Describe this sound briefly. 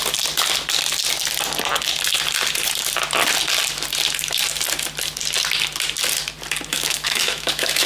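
Clear plastic wrap being peeled and crumpled off a small cardboard box by hand, a continuous run of sharp crinkles and crackles.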